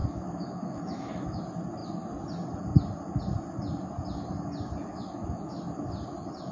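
A bird chirping over and over, faint, about three short falling chirps a second, over a low steady background hum. A single light tap comes a little after two and a half seconds in.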